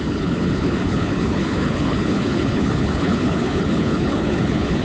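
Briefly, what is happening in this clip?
Ocean surf breaking and washing up a sandy beach, mixed with wind on the microphone.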